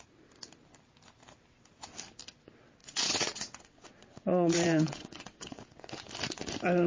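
Clear plastic bag crinkling as it is handled and pulled off a thick acrylic card holder. Small rustles and clicks, then a louder burst of crinkling about three seconds in.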